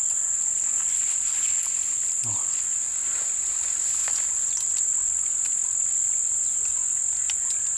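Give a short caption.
A steady, high-pitched insect chorus shrilling without a break, with scattered faint clicks.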